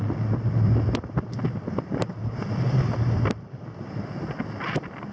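Wind buffeting the camera's microphone in uneven low rumbling gusts, with four sharp clicks scattered through it.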